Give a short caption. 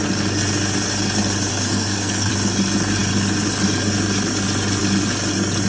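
InSinkErator model 66 garbage disposal running with a steady motor hum.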